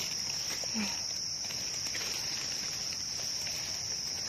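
Forest insects buzzing steadily on one unbroken high-pitched note, with a few faint clicks and rustles in the leaf litter.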